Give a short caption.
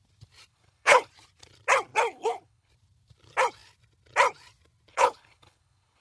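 A dog barking repeatedly.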